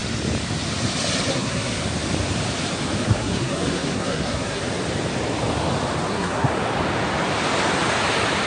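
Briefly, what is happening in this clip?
Ocean surf breaking and washing up a sandy beach, rising and falling in slow swells, with wind buffeting the microphone in a low rumble.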